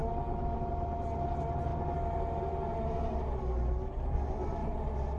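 Skid steer's diesel engine running under load, heard from inside the cab, with a heavy low rumble and a steady hydraulic whine. The whine sags in pitch about three seconds in, then recovers as the machine works the dozer blade.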